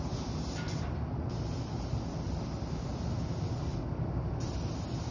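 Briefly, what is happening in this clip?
Paint spray gun hissing steadily as it sprays paint onto a steel beam, over a steady low rumble.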